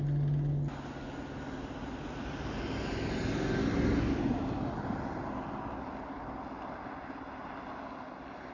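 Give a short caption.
A vehicle passing by outdoors.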